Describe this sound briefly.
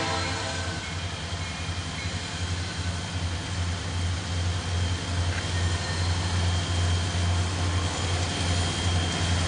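EMD GP38-2 diesel locomotive sounding its air horn in the grade-crossing pattern, long, long, short, long, as it approaches. Under the horn the locomotive's diesel engine drones steadily and grows louder as it nears.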